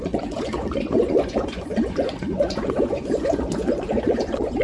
Sound effects > Natural elements and explosions
WATRBubl-Samsung Galaxy Smartphone, CU Large Cauldron Bubbling Nicholas Judy TDC
Large cauldron water bubbling.
bubbles, cauldron, large, Phone-recording, water